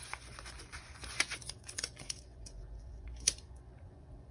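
Soft paper handling as a box sticker is peeled from its sticker sheet and pressed onto a planner page: faint rustling with a few sharp ticks.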